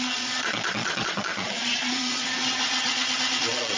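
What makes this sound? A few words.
nerf blaster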